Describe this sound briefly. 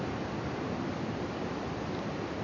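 River water running over shallow gravel, a steady even noise with no breaks.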